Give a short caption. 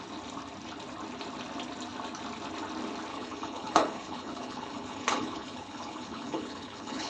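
Tomato and potato gravy boiling in a metal pot.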